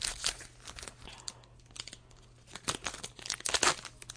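Foil booster pack wrapper crinkling as it is handled and torn open, in crackly bursts just after the start and again from about three seconds, the loudest near four seconds.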